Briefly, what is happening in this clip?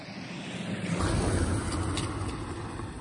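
A road vehicle passing by.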